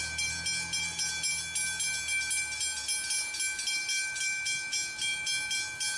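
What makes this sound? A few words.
crossing bell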